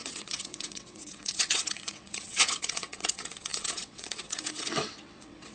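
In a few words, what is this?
card pack wrapper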